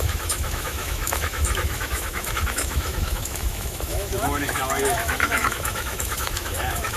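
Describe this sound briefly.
A dog panting steadily as it walks on a leash, over a low rumble on the microphone.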